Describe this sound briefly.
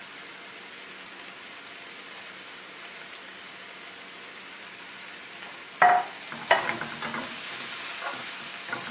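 Spinach wilting in a frying pan with mushrooms and garlic, sizzling steadily while a spatula stirs it, scraping and tapping against the pan.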